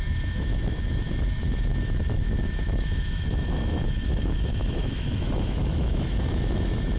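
Radio-controlled scale Cobra model helicopter flying past: a steady high whine over a low rotor rumble, with wind buffeting the microphone.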